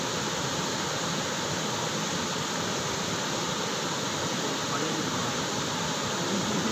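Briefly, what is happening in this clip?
Waterfall and the rapids below it, water rushing over rocks in a steady, unbroken noise.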